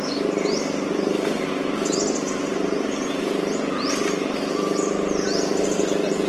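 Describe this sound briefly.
Birds calling outdoors with many short, repeated rising chirps, over a steady low hum.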